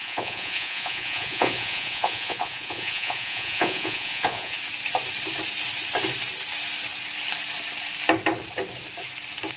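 Baby corn, carrots and sliced beef meatballs sizzling in oil in a frying pan with a steady hiss, stir-fried with a wooden spatula that knocks and scrapes against the pan at irregular moments.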